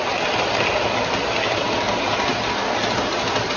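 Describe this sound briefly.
O gauge MTH model R188 subway train rolling past on three-rail track around a curve and over a switch, wheels clattering on the rail joints.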